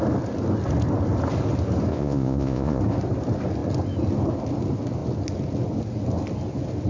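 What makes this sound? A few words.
thunder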